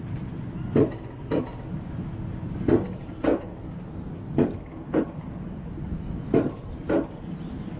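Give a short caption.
Alpine coaster sled running along its rail track at a steady pace, with a low rumble.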